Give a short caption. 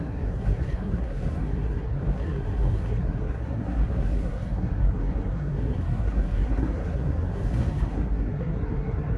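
Steady low rumble of a car's engine and tyres on the road, heard from inside the moving car's cabin.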